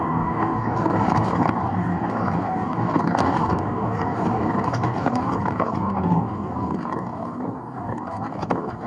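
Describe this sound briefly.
ATV engine running steadily while riding a forest trail, with scattered clicks and knocks from the bumpy ground.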